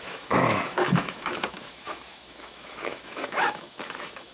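Rustling and sharp clicks as a fabric bag is handled and rummaged through, loudest about half a second to a second in, with another rustle near three and a half seconds.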